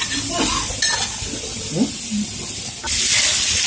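A steel ladle clicking faintly against the metal of a pressure cooker as boiled pork pieces are scooped out. About three seconds in, a steady sizzle starts as the pork is stirred in hot oil in the pan.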